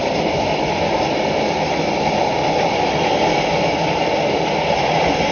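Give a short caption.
Hornby Dublo OO-gauge model diesel locomotives running with their trains around the layout: a steady mechanical running noise of small motors and wheels on the track.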